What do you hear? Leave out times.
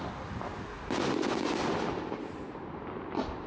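Fireworks display.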